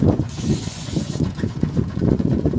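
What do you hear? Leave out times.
Wind buffeting the microphone on a boat at sea over the boat's engine, with a hiss that comes and goes several times.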